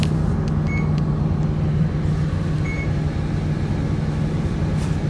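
A Geiyo Bus route bus's diesel engine running steadily under way, a low drone heard from inside the cabin. Two short high beeps sound, about a second in and about three seconds in.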